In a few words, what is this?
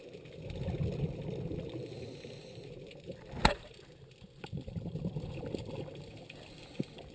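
scuba bubbles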